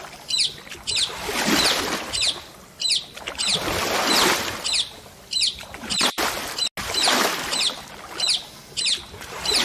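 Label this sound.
paddle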